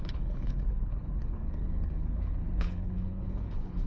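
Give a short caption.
Inside the cabin of a moving BMW E46 320d: its 2.0-litre four-cylinder common-rail diesel and the tyre and road noise make a steady low rumble.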